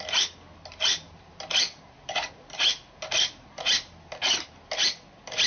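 A blade being sharpened by hand: steady back-and-forth scraping strokes of metal on an abrasive, about three every two seconds.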